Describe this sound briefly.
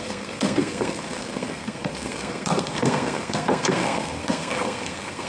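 A spatula stirring and turning freshly cooked rice in a rice cooker's inner pot, with irregular scrapes and taps against the pot throughout.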